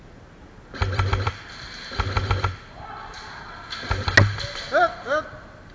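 Airsoft electric rifle (AEG) firing three short bursts, each a rapid string of clicks over a motor hum. A single loud sharp crack during the third burst is the loudest sound, and two short pitched sounds that bend up and down follow near the end.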